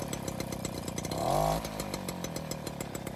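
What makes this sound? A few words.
moped engine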